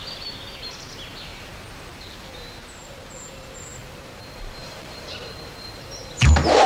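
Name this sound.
birds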